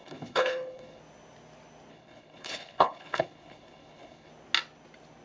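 An enamel tray clanks down on a wooden cutting board about half a second in, ringing briefly. Two lighter knocks follow, then a sharp click as the tray is moved and tuna is laid in it.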